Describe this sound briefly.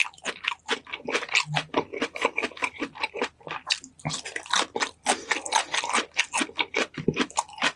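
Close-miked mukbang eating sounds: a person chewing and biting food in dense, rapid mouth noises.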